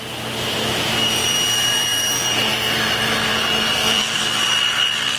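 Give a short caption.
Table saw running steadily with a high whine as its blade cuts a groove along a Baltic birch plywood drawer part.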